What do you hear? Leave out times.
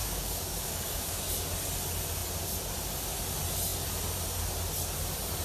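Automotive paint spray gun hissing steadily as it lays solvent basecoat onto a truck bedside.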